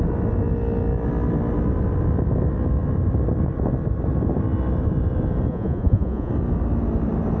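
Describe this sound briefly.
Kawasaki Ninja 250R's parallel-twin engine running at steady road speed while the bike is ridden, with heavy wind rush on the microphone.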